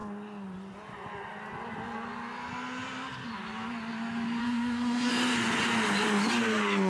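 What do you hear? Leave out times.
Rally car engine running at high revs as the car passes close.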